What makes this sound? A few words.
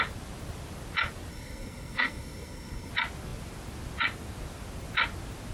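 clock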